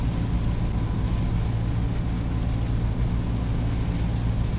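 Steady driving noise inside a vehicle on a wet highway in heavy rain: a low engine and road drone under a constant hiss of rain and tyre spray.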